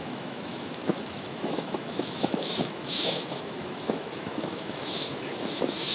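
Footsteps crunching in snow, an uneven run of steps with a few louder ones past the middle and near the end.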